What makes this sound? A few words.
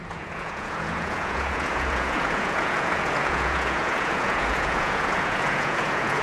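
audience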